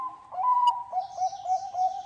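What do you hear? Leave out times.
Bangkok-type perkutut (zebra dove) cooing in phrases of quick, staccato coo notes, some ending in a longer drawn-out coo. Higher chirping from small birds runs over it at times.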